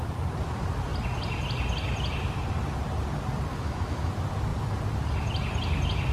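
A bird calling twice, each time a quick run of about four short high notes, over a steady low rumble.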